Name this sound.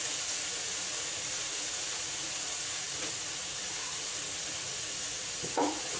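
frying food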